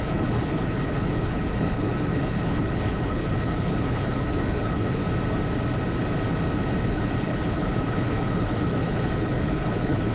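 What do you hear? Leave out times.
Tour helicopter in flight, its engine and rotors making a loud, steady drone with a few thin, steady whining tones above it.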